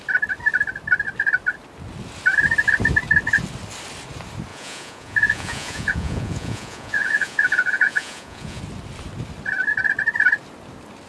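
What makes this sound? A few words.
wild turkey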